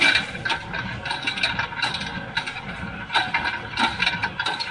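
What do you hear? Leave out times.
John Deere 348 small square baler with its #42 pan kicker running in the field: continuous metallic clatter, rattling and clinking from the working machinery, with engine noise underneath.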